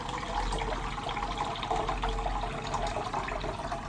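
Water poured in a steady stream from an electric kettle into a frying pan, splashing as the pan fills to boil instant noodles.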